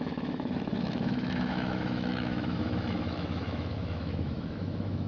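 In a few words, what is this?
engine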